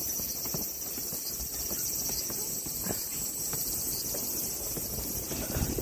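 A steady high-pitched insect chorus, with gusty wind rumbling on the microphone underneath.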